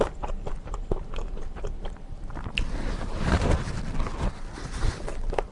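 Close-up chewing of a crispy kimchi pancake (kimchijeon): crunching bites with many small wet mouth clicks.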